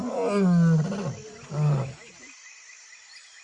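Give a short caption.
Lion roaring.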